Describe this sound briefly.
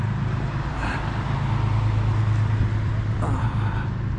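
Road traffic on a bridge: a steady low hum with an even wash of noise and faint voices.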